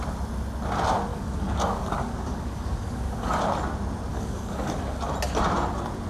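Diesel construction machinery running with a steady low rumble. Short scraping, hissing sounds come every second or two.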